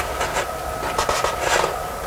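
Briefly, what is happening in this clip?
A large sheet of printed backscene paper being handled and rubbed against the wall by hand: light crinkles and small taps.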